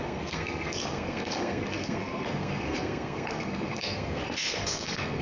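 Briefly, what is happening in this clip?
Eating rice and chicken curry by hand: wet squishes from the fingers mixing the rice and curry, and lip smacks from chewing. Soft scattered smacks.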